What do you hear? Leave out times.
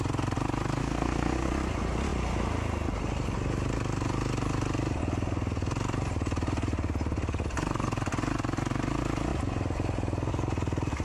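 Yamaha YFZ450R sport quad's single-cylinder four-stroke engine running hard, its pitch rising and falling with the throttle as the rider slows for tight turns and picks up speed again.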